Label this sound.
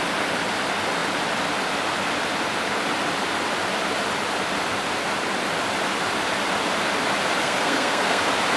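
water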